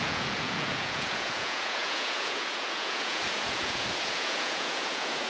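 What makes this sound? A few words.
surf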